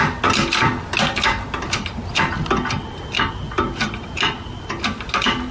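Hand-pumped bottle-jack shop press clicking with each stroke of its pump handle, about twice a second, the clicks growing fainter, as the ram presses an aluminum bushing into a Ford 8.8 differential housing.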